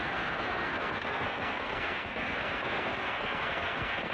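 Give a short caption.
Fireworks going off: a dense, continuous crackle of bursting firecrackers.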